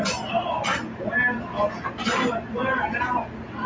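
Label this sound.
dishes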